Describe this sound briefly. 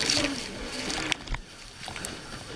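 Jet ski running at speed across choppy sea: the engine's steady note over the rush of the water jet and wake, with several loud bursts of spray and slapping water against the hull.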